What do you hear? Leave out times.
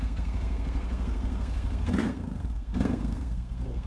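Bored-up Honda CRF150L single-cylinder four-stroke engine running through a Norifumi Rocket 4 aftermarket exhaust: a steady idle.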